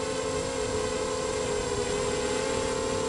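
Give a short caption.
Emax Nighthawk 250 racing quadcopter's brushless motors and propellers whining steadily in fast, low flight, heard close through the onboard GoPro's microphone.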